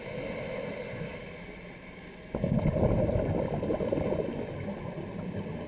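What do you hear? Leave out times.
A scuba diver breathing through a regulator, heard underwater. A gurgle of exhaled bubbles comes first.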